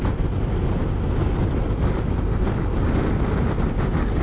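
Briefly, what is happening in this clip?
Motorcycle ridden at highway speed: steady engine and road noise, with wind rushing over the microphone.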